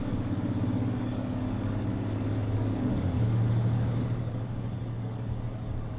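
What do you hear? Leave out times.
Mercedes-Benz Citaro II city bus under way, heard from inside: the diesel engine pulls.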